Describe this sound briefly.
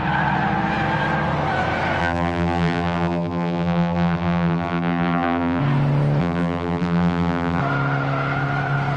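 Nissan S15 Silvia's four-cylinder engine driven hard on a circuit, its pitch rising and falling repeatedly through acceleration and gear changes.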